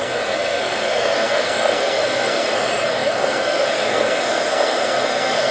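Handheld craft embossing heat gun running steadily, blowing hot air over wet alcohol ink: an even rush of air with a thin steady whine above it.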